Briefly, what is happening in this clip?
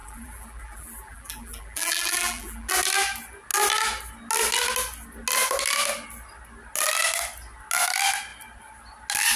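A blue straw pop tube fidget toy being stretched and squeezed.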